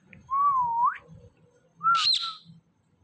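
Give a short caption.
Indian ringneck parakeet whistling.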